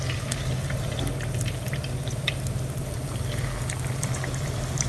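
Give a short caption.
Flour-coated chicken wings and drumsticks frying in hot oil in a pan.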